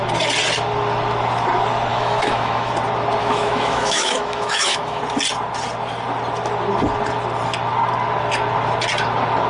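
Brick trowel scraping against brickwork and mortar in a series of short, irregular scrapes, the loudest a few seconds in, over a steady low hum.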